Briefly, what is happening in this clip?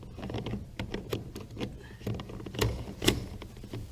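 Hands working a bulkhead fitting, gasket and nut into the wall of a plastic rainwater tank.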